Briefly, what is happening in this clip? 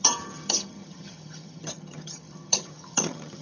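Spatula stirring and tossing vegetables in a wok.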